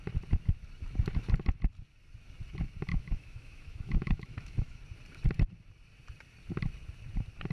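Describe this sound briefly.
Mountain bike ridden fast down a rooty dirt trail: the bike clatters and rattles, with frequent sharp knocks as the wheels hit roots and bumps, over a steady rush of wind on the microphone.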